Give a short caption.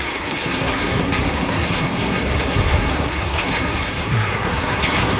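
Steady wind and road noise during a bicycle ride.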